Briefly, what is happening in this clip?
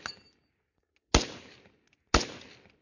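DSA Para FAL 16-inch Congo Edition rifle in 7.62×51mm NATO firing semi-automatically.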